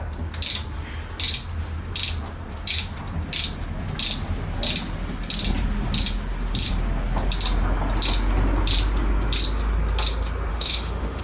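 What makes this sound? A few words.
ratchet wrench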